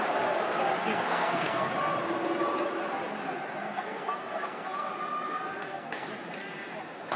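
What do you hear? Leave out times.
Spectators in an ice hockey arena, many voices talking and calling out at once in a large, echoing hall.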